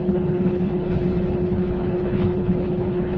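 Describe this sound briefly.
Steady machine hum of a stopped Amtrak passenger train, heard from inside its rear car, with one constant tone over a lower rumble and a few faint clicks.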